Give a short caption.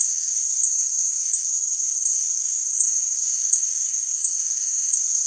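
Steady high-pitched insect chorus trilling without a break.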